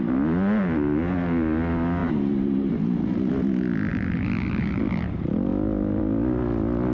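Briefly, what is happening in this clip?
Motocross dirt bike engine revving hard and constantly rising and falling in pitch as the throttle is opened and closed and the gears change through jumps and corners, heard from on the bike.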